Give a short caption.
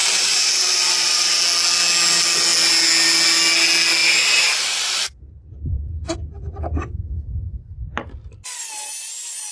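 Angle grinder with a thin cut-off disc cutting slots into a 52100 bearing-steel knife blank. It makes a steady high grinding hiss, and the motor whine wavers as the disc bites. The sound comes in several cut-together takes.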